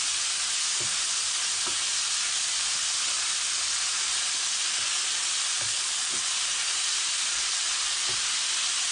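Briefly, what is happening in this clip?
Chicken strips sizzling in hot oil in a wok, a steady frying hiss, with occasional light knocks as a wooden spatula stirs them in the pan.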